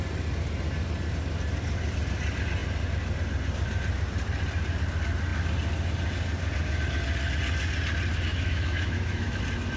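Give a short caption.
Amtrak passenger train's stainless-steel Amfleet coaches rolling past close by as the train departs, a steady low rumble of wheels on rail.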